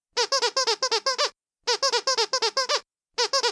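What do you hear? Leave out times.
Squeaky dog toy being squeezed.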